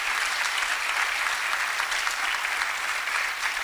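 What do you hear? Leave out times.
Church congregation applauding: a long, steady round of dense clapping, which starts suddenly and holds at an even level.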